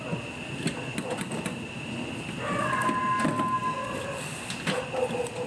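Scattered clicks and metal taps as a replacement magnetron is seated and fastened into a microwave oven's sheet-metal housing. A brief whistle-like tone comes about two and a half seconds in.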